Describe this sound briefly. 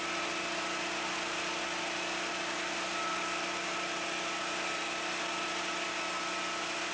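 Fire engine's engine running steadily at idle, a constant hum with steady tones.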